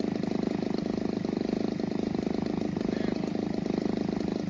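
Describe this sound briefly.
Large gasoline engine of an RC MiG-3 model plane running on the ground.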